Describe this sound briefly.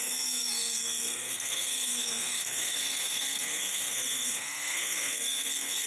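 Angle grinder grinding down weld beads on a steel truck countershaft.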